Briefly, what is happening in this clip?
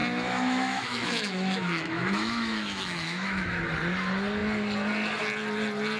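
Peugeot 207 race car's engine at high revs through the corners.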